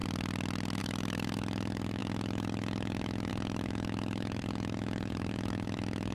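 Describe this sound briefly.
Harley-Davidson Forty-Eight's air-cooled V-twin running through Vance & Hines exhausts at a steady engine speed.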